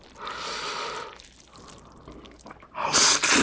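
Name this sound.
noodle slurping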